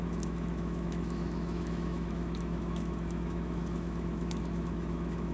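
A steady low mechanical hum with a few faint, scattered ticks and crackles as water is dribbled onto hash brown patties on a hot wire tray.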